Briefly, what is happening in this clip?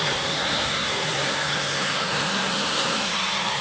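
Hot farm class pulling tractor's turbocharged diesel engine running flat out under load as it drags the weight sled down the track.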